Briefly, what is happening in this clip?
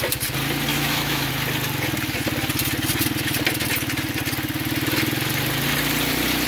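Motorcycle engine of a sidecar tricycle running under way, its note rising and falling with the throttle, with knocks and rattles as it rides a rough dirt track.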